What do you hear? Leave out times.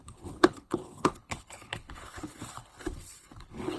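Cardstock being folded along its score lines and creased with a bone folder: a run of sharp taps and clicks with short rubbing scrapes of the paper.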